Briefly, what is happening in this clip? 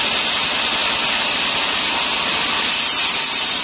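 Large sawmill band saw running and sawing lengthwise through a trembesi (rain tree) log: a steady, dense mechanical whirr with the hiss of the blade in the wood, whose upper edge shifts a few times as the cut goes on.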